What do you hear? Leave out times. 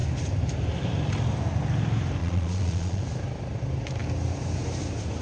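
Motor vehicle engines on a street: a steady low engine rumble that swells as cars pass close by. A few sharp clicks sound over it.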